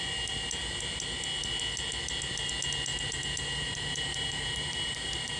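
Small tactile push-button on a POST card's external LED display being clicked repeatedly, a few quick clicks a second, stepping the readout through POST codes. A faint steady high whine runs underneath.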